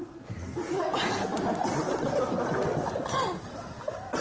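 Audience laughing and chuckling, with a short, sharp burst of noise near the end.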